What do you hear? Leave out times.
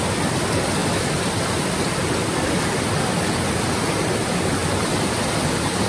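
Swollen river rushing over rocks and rapids: a steady, unbroken rush of water.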